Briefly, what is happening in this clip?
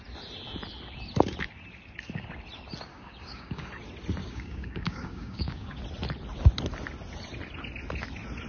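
Footsteps of someone walking over fresh snow, an uneven series of soft steps, with low thumps on the microphone.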